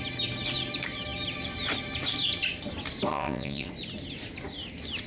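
Chickens clucking, with short, high, falling chirps repeating throughout and a lower cluck a little over two and a half seconds in. A few sharp clicks come in the first half.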